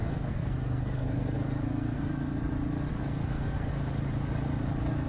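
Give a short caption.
Arctic Cat Alterra 450 ATV's single-cylinder engine running as it rides along a dirt trail, mixed with the rush of wind and trail noise.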